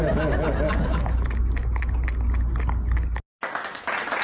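A voice over a steady low hum, cut off abruptly about three and a half seconds in. Applause starts right after the cut and runs to the end.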